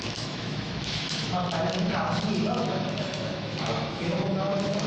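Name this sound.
voice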